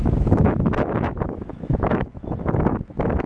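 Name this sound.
wind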